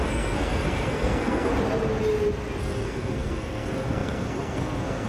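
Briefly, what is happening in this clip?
Docklands Light Railway train pulling away along the platform: wheel rumble with a motor whine that slides down in pitch.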